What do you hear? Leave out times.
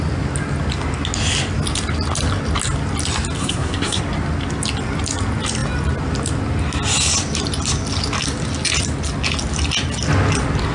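Close-miked eating of instant noodles.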